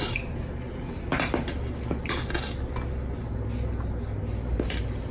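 A metal spoon clinking a few times against a pot and drinking glasses as tapioca pearls are scooped and spooned into drinks, with a quick double clink about a second in, over a faint low hum.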